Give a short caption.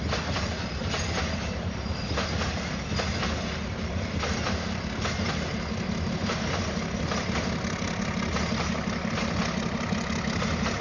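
Freight train of bogie oil tank wagons rolling past.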